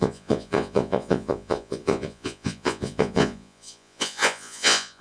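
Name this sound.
rubber stamp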